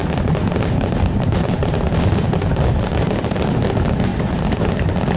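Fireworks display going off: a dense, continuous barrage of crackles and bangs over a steady low rumble.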